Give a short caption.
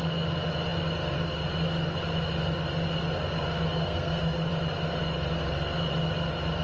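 Harrison 12-inch swing lathe running, spinning a steam-locomotive cylinder while a boring bar cuts inside its bore.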